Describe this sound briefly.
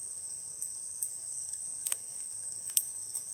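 Steady high-pitched insect chorus, with scattered sharp crackles and pops from a burning wood campfire.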